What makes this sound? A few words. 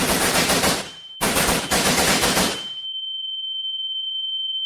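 gunfire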